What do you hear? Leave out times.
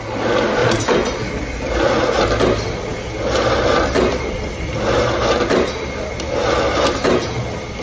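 Bizerba A 404 FB automatic slicer running empty: its drive hums under a steady, regular cyclic clatter of the slicing and conveyor mechanism, with light clicks on each cycle.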